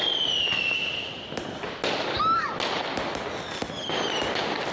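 Fireworks going off: sharp bangs and cracks at irregular intervals, with a whistle falling in pitch through the first second and another about four seconds in.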